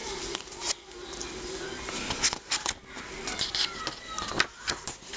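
Sheets of printer paper rustling and crackling as the pages of a letter are handled and flipped, in irregular short crackles.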